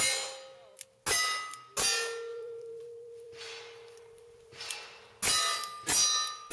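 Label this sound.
gunshot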